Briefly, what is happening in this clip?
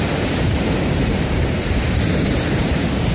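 Sea waves washing against the shore, with wind buffeting the microphone.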